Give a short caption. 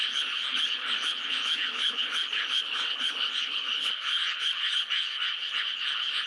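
A dense chorus of many frogs calling at once: a continuous fast chatter of overlapping croaks that keeps going steadily without a break.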